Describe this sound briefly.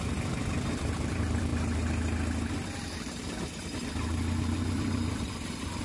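Van's Kia Magma engine idling steadily, heard close up in the open engine bay with its fan and belts turning.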